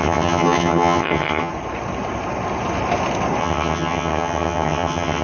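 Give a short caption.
A boat engine running steadily under a wash of wind and water noise.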